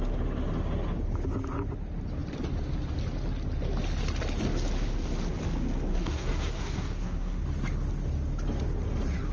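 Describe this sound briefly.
Wind rumbling on the microphone over water slapping against a boat hull.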